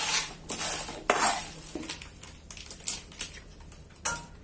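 A metal spatula scraping and stirring dry whole spices (dried red chillies, dals, seeds and curry leaves) across a flat tava while they dry-roast, several scraping strokes in the first two seconds, then lighter rattling clicks and two sharp knocks near the end.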